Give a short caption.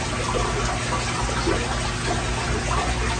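Aquarium water circulating, a steady trickling and splashing of water at the tank with a low hum underneath.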